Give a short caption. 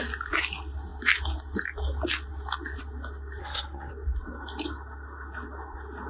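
Scattered crunching and scuffing on a gravel bank over a steady low rumble.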